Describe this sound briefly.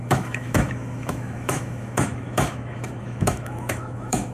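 Hands slapping and pressing soft butter slime against a placemat on a counter.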